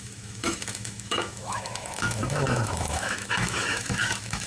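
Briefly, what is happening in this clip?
A metal spatula scraping and scooping egg fried rice around a nonstick frying pan, with a light sizzle of the crisping rice.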